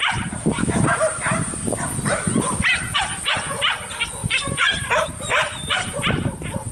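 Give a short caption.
A dog barking and yipping in quick, repeated runs throughout.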